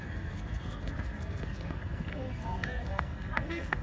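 Players' voices calling out across a cricket ground, starting about halfway through, over a steady low rumble. A few sharp clicks come near the end.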